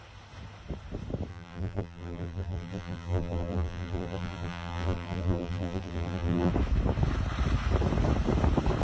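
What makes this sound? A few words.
pickup truck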